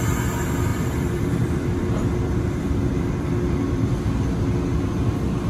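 Izu Kyuko 2100 series Resort 21 electric train standing at the platform, its onboard equipment giving a steady low hum with a faint even whine.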